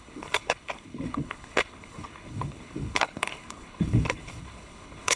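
Silicone bubbles of a flower-shaped pop-it fidget toy being pressed through one by one, giving about six sharp pops at uneven intervals. Fainter clicks and soft handling noise fall between them.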